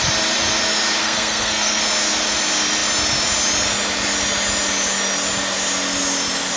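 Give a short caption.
Large CPU cooling fans on a dual-Xeon workstation motherboard run at full speed with a steady whir and a low hum.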